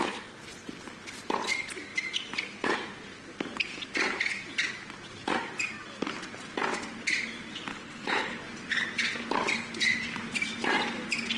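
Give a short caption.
A tennis rally on a hard court.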